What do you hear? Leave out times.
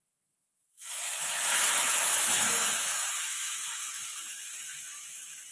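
Hot tadka (oil fried with whole spices and garlic) poured onto cooked spinach curry, sizzling loudly.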